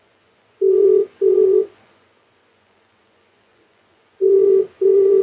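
Outgoing ringback tone of a smartphone video call while the other phone rings. It is a pair of short, steady beeps, heard about half a second in and again about three and a half seconds later.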